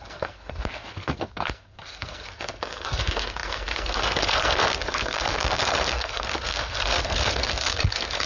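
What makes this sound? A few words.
plastic packaging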